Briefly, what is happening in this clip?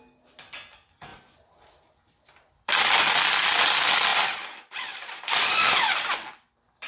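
Yellow DeWalt-style cordless drill driving a Speed Tap thread-cutting tap into a hole in a steel plate, cutting 3/8 threads. A few light clicks come first.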